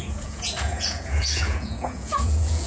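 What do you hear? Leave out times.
Young Sussex and Wyandotte hens clucking and chirping softly.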